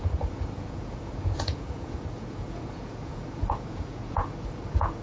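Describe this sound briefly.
A spatula stirring cheesecake batter in a glass bowl, faint, with a few scattered light clicks as it knocks against the glass.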